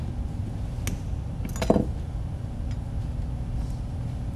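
Hand wire cutters clicking as they work a drone motor's wires: a sharp snip about a second in and a quick cluster of louder snips just before two seconds in, over a low steady hum.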